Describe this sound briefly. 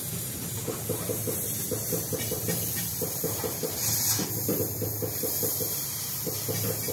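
Electric arc welding on a truck chassis: a steady crackling hiss over a low hum.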